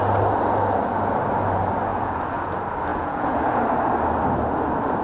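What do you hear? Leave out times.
Muffled, steady road noise of passing car traffic, swelling and easing a few times as cars go by.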